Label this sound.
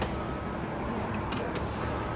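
street ambience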